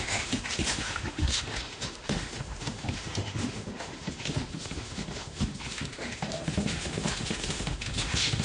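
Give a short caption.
F1B mini goldendoodle puppies playing on a hard floor: many irregular clicks of claws and paws scrabbling, with panting.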